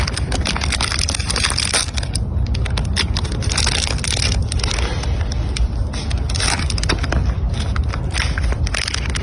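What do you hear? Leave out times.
Plastic snack wrappers crinkling and tearing as a macaque pulls them open, irregular rustles and sharp crackles throughout over a low steady rumble.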